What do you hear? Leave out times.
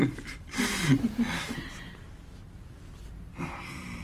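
A couple kissing.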